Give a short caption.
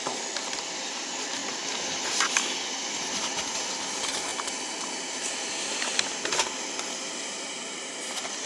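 Steady machine hum and hiss, like a fan running, with several short clicks and knocks scattered through.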